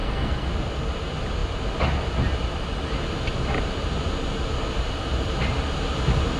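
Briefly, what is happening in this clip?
R32 New York City subway car in motion, heard from the front of the train: a steady rumble of wheels on rail with a faint steady whine.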